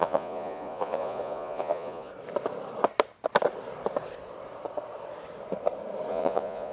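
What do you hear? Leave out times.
Skateboard wheels rolling steadily over smooth concrete, broken by a handful of sharp clacks of the board striking the ground, some in quick pairs.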